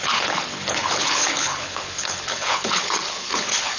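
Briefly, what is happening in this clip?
Crab pieces being stirred with a spatula in a hot pot, mixing in curry powder: repeated scraping and clattering knocks of the spatula and shells against the pot, over a steady frying sizzle.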